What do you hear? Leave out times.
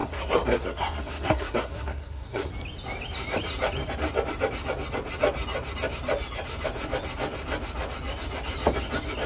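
Metal hand file scraped back and forth against the edge of a car's bumper at the wheel arch, in runs of quick strokes broken by short pauses.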